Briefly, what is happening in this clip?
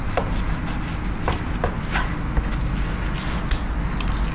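Long knife working the skin off a raw tuna loin on a wooden cutting board.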